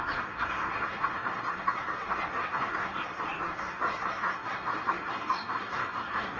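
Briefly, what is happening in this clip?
Sound decoders in two H0 model steam locomotives, a ROCO ÖBB class 86 and a class 52 double-heading a freight train, playing steady rhythmic steam exhaust chuffing under load. Short bird chirps come through now and then.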